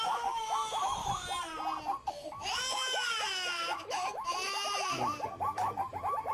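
A baby crying in three long, wavering wails. Underneath, a lower pitched sound repeats several times a second throughout.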